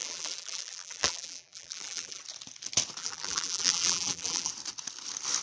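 Plastic mailer bag crinkling as hands tear it open, with two sharp snaps, one about a second in and one about three seconds in.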